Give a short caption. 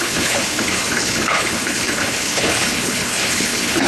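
Diced potatoes and onions sizzling in oil in a frying pan while being stirred with a spatula: a steady frying hiss with intermittent scrapes and knocks of the spatula against the pan.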